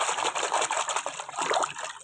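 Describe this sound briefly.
Muddy water splashing and dripping as a toy tractor is swished and dunked by hand to wash it.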